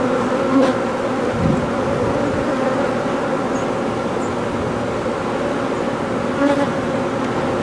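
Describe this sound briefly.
Honeybee swarm buzzing: a steady hum of many bees flying around their cluster.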